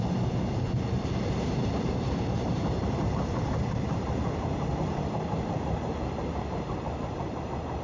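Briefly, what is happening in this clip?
Electric passenger train running through on the track.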